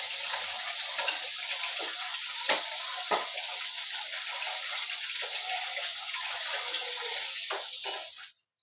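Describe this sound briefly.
Tap water running steadily into a sink or basin.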